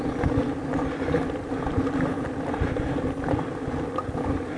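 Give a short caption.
A vehicle engine running at a steady, unchanging pitch while under way, over a low rumble of wind and road noise.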